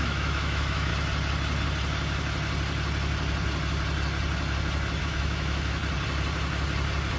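A vehicle engine idling steadily with a low, even rumble.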